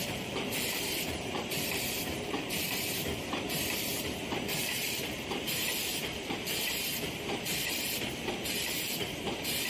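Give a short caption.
Milk-candy production line machinery running.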